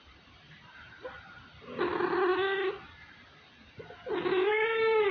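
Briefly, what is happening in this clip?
A domestic cat meowing.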